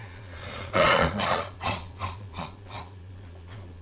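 A person's breathy vocal outburst: one loud burst of breath about a second in, then four or five weaker, shorter bursts fading out.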